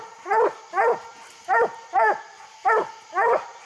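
Coonhound treed at a tree, giving a steady run of treeing barks, about two a second with a short break partway through.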